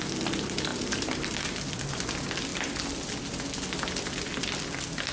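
Grass fire in dry brush crackling: a steady hiss dotted with many small, sharp pops.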